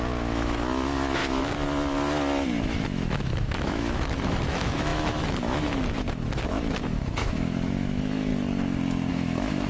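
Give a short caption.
Yamaha YZ450F's single-cylinder four-stroke engine heard from on board, revving up and falling back again and again as the rider works the throttle and gears around a motocross track, with wind and noise from the dirt.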